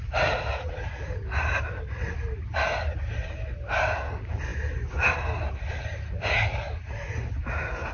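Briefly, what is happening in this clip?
A woman's hard breathing during sit-ups.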